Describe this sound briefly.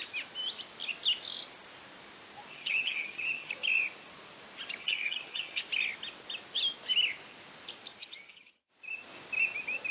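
Birds chirping and calling in many short notes and quick trills.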